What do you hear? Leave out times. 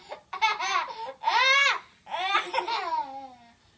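Young children laughing hard.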